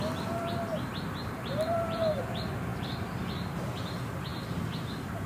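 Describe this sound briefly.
Birds chirping outdoors.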